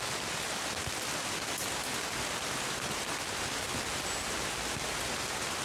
Soundscapes > Nature
pluie sous arbres Villy
Moderate rain recorded with microphones sheltered under the leaves of a tree. Drops of rain hitting the leaves around. Birds in the background.
birds, crachin, dripping, drizzle, drops, field-recording, gutter, pluie, rain, trees, water